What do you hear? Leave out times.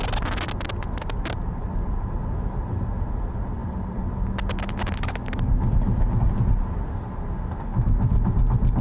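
A car driving on the road: a steady low rumble of engine and tyres.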